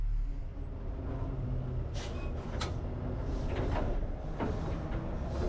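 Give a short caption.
Tow truck's engine running.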